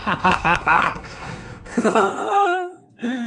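A man laughing in quick rhythmic bursts, then a falling, drawn-out vocal sound and a held note near the end.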